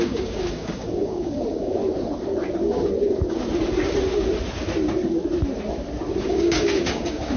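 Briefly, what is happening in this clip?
A flock of Körös tumbler pigeon cocks cooing without pause, many voices overlapping.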